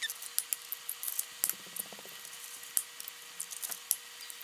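Eggs being cracked into a glass baking dish: a series of light taps and eggshell cracks, with sharper knocks about a second and a half and three seconds in.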